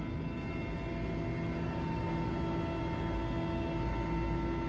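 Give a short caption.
Loud, steady helicopter cabin noise heard from inside a multi-seat transport helicopter: a deep rotor and engine drone with several steady turbine whines above it, as the helicopter lifts off from its pad and climbs away.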